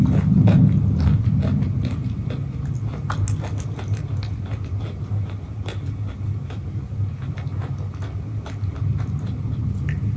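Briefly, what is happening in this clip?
Close-up eating sounds: a mouthful of thick, creamy food chewed and swallowed off a spoon, with many small wet mouth clicks.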